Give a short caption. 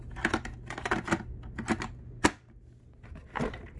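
Hard plastic parts of a Bissell CleanView upright vacuum being handled, with scattered clicks, rattles and knocks from its housing, filter covers and dust cup.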